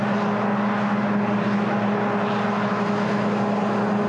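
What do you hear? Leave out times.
Steady machine hum made of several held tones.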